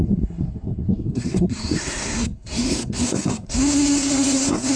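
DeWalt cordless drill-driver driving a 3-inch coarse-thread screw into hard wood with no pilot hole. The motor starts and stops in a few short trigger pulls, then runs steadily at one pitch from about the middle on as the screw goes in.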